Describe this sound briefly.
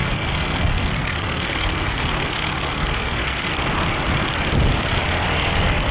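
Wind buffeting and road vibration on a bicycle-mounted mini action camera's microphone as the bike rides along a street.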